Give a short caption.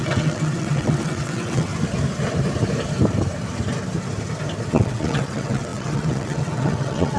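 A motorized tricycle's engine runs with road noise while riding along a town street, heard from inside the sidecar.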